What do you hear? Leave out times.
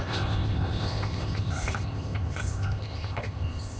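Fieldmarshal Lister-type single-cylinder diesel engine being hand-cranked with its starting handle for a hard cold start: irregular clicks and clanks from the handle and flywheel over a low rumble.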